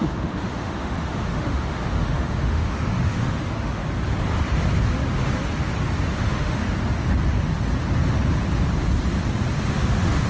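Rough ocean surf breaking against and washing over the rocky shore, a steady rush of waves, with wind buffeting the microphone.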